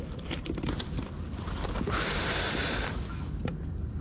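Gloved hands handling a soft cooler bag and fishing gear: a few light clicks and knocks in the first second, then about a second of rustling, crinkling noise midway, and another knock near the end.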